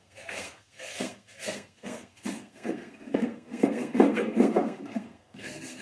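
Wire brush scrubbing caked grass and dirt out from under a Honda push mower's deck in quick back-and-forth strokes, about two to three a second, loudest around three and a half to four and a half seconds in. Near the end the strokes give way to a steadier scraping.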